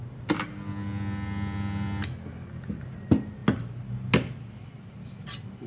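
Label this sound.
spot welder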